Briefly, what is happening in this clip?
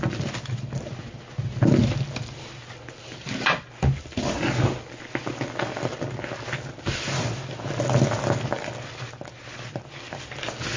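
Hands squeezing and crumbling a crisp dried slab of Lemon Comet, baking soda, chalk and oxy cleaner into powder. It makes soft, irregular crunching and sifting, with several sharper crunches.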